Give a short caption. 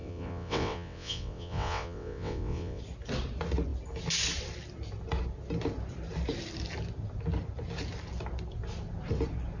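Fingers mixing rice with curry on a steel plate: soft squishing with many small clicks of fingers and jewellery against the metal. There are three louder sharp sounds.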